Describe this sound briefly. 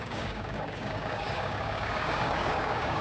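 Komatsu D20P bulldozer's diesel engine running steadily, with a few sharp clanks.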